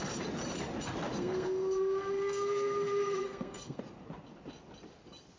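Passenger cars of a small steam train rolling past, wheels clicking and rattling over the track. About one and a half seconds in, the locomotive's steam whistle gives one steady blast of about two seconds. The train sound then fades as the last car goes by.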